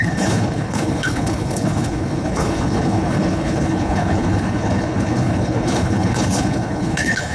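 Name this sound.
baseball bat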